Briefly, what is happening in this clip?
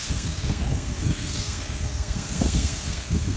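Compressed-air spray gun hissing steadily as it sprays finish onto a wooden canoe hull.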